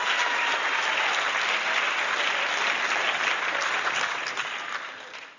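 Crowd applause, a dense patter of clapping that fades away about four and a half seconds in and ends in silence.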